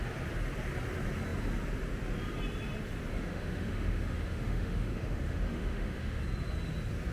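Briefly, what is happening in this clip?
City street traffic: a steady rumble of passing vehicles.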